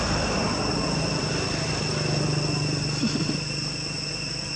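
Steady shrill drone of insects held on a few high pitches, with the low rumble of a passing engine swelling and fading in the middle.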